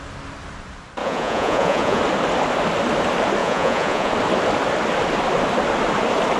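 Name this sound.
creek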